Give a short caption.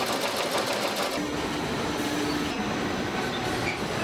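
Towel factory machinery in a run of short cuts.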